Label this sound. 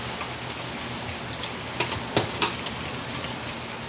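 rain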